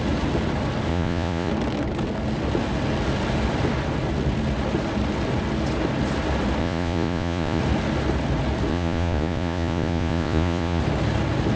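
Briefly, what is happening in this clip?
Very heavy rain drumming on a car's roof and windscreen, heard from inside the car: a loud, steady rush with a deep rumble underneath.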